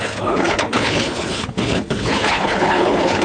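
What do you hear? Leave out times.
Hand tools cutting and rasping a hardboard panel.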